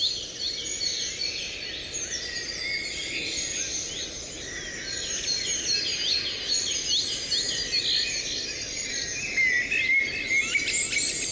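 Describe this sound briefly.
Many songbirds chirping and calling at once in a dense chorus over a steady low hiss, swelling louder and easing off in waves.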